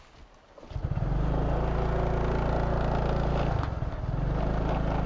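A motorbike engine comes in abruptly about a second in, then runs steadily at an even pitch as the bike rides off slowly, easing off briefly near the middle.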